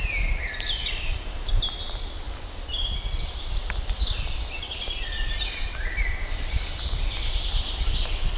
forest after thunderstorm
recorded june 1, 2008 - project: "hasenbrot - a private sound diary"